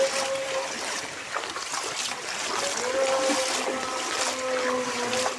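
Floodwater rushing across a path as a steady hiss of water, with scattered small clicks and a steady hum running through it.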